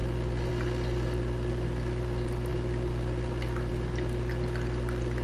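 Water trickling steadily in a small tabletop stone fountain, with a few faint drips, over a steady low hum.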